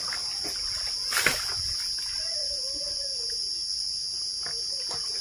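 Water scooped and poured from a plastic dipper, trickling and splashing into a plastic bucket, with a sharp knock about one and a half seconds in. A steady high-pitched hum runs underneath.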